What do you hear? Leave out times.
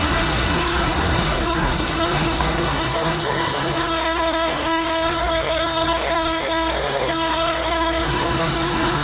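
Electric motor and pusher propeller of an FX-61 Phantom flying wing whining steadily in cruise flight, with rushing wind, heard through the onboard camera's microphone.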